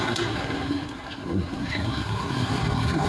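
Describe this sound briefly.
John Deere tractor's diesel engine labouring under heavy load as it tries to haul a loaded trolley out of soft ground.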